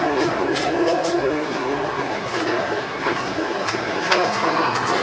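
Inside a Scania N230UD double-decker bus on the move: the drivetrain runs with a steady whine over road noise, and the body rattles and clicks now and then. A higher whine comes in about four seconds in.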